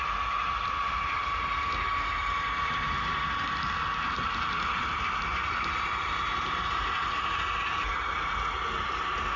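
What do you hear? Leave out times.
Sound decoder of an H0 model of the MÁV M28 'Mazsola' diesel shunter, playing diesel engine sound through the model's small speaker as it runs along the track, with a steady high whine.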